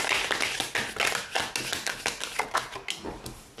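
A deck of After Tarot cards being shuffled by hand: a quick run of card clicks that thins out and stops about three seconds in. The deck is being shuffled until a clarification card jumps out.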